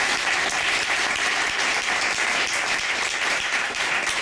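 Audience applauding: steady clapping from many hands. It thins out just after the end.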